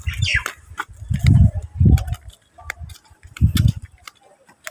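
Footsteps on dry ground and leaf litter: a few soft thuds with scattered crackles and clicks of dry leaves and twigs.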